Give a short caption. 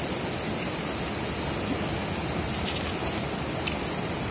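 Steady rushing hiss.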